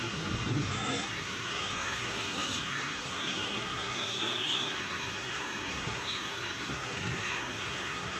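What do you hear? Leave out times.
Arihant vertical key cutting machine running steadily as its cutter mills a duplicate key blank, with a few short clicks and knocks as the key and levers are handled. Traffic noise and occasional horn toots sound in the background.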